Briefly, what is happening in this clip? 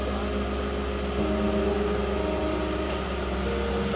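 Cat D1 crawler dozer's diesel engine running steadily as the machine pushes soil with its blade.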